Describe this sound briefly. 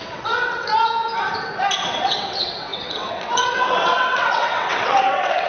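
A basketball bouncing on a hardwood gym floor during live play, in many sharp strikes.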